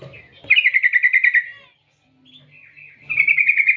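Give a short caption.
Yellow-vented bulbul singing in full voice.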